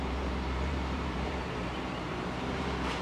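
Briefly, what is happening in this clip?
Distant airport ambience: a steady low rumble with a constant mechanical hum, like engines and ground machinery running far off, and a few faint ticks.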